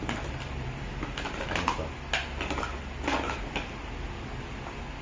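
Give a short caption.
Hard plastic paddle parts clicking and clattering as the shaft sections and blade of an inflatable boat's paddle are handled and fitted together, in irregular short knocks.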